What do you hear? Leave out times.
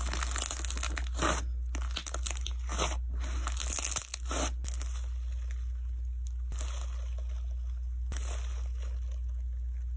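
Jelly slime with melamine-sponge 'peach flesh' pieces being squeezed and kneaded by hand: a quick run of crunchy, squishy crackles as the sponge pieces are crushed.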